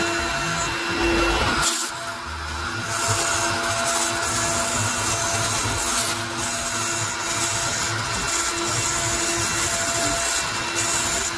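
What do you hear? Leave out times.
CNC router spindle at 18,000 rpm driving a single-flute upcut spiral bit through 3/8-inch cast acrylic: a steady machine whine over the hiss of cutting.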